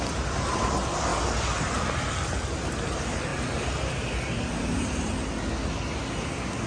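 Steady, rumbling background noise, heaviest in the deep low end, with no distinct single event.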